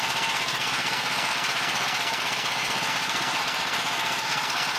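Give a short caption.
Woodland Mills HM126 portable bandsaw mill running steadily, its gas engine at working speed driving the band blade through a log to trim off a slab.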